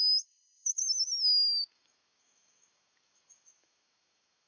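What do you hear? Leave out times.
Thin, very high-pitched hazel grouse whistled calls, three phrases in all.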